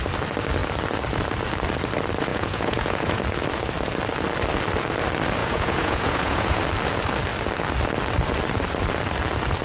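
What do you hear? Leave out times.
Heavy rain falling steadily on wet grass and puddled ground.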